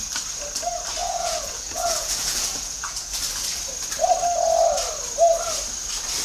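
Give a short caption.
Spotted dove cooing: two phrases of low coos.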